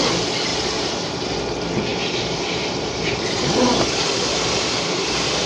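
Kitchen tap running steadily into a sink, a continuous rush of water.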